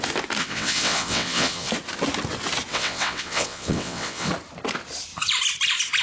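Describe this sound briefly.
Paper packing and a cardboard box rustling and crinkling as dogs nose through the box.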